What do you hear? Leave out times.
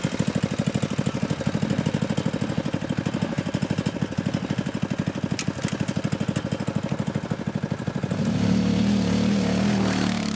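Riding lawn mower engines running hard as the mowers race up a steep grass slope.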